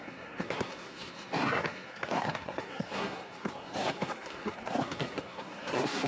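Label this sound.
footsteps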